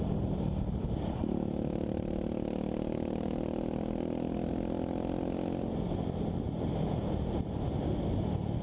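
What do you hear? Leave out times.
Dirt bike engine running steadily while riding, with wind rumbling on the helmet-mounted microphone.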